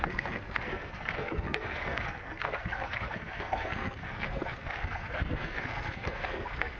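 Sea kayak being paddled with a double-bladed paddle: the blades dip and splash in the water stroke after stroke, with steady wind noise on the microphone.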